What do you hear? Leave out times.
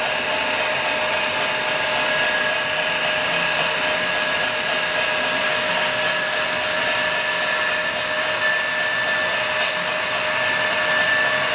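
HO scale model freight train of autorack cars rolling past: a steady mechanical whine with a high hiss of metal wheels on the track and faint fine clicking.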